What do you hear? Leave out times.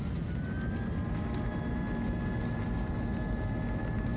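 Airliner engines spooling up to takeoff thrust, heard from inside the cabin over a dense low rumble.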